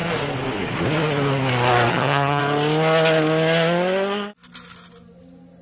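Toyota Yaris WRC rally car's turbocharged four-cylinder engine at full throttle, its pitch climbing steadily over about three seconds. It cuts off abruptly about four and a half seconds in, leaving a faint steady low tone.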